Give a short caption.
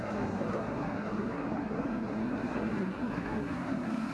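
NASCAR stock cars' V8 engines running down the frontstretch in a line, a loud steady blend of many engines at once.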